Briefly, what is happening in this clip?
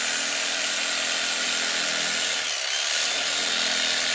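Electric carving knife running steadily, its reciprocating blades sawing through motorcycle seat foam.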